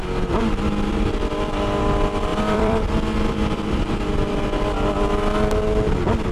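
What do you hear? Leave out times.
Sport bike's inline-four engine and exhaust cruising at highway speed, a steady drone over a dense low rumble.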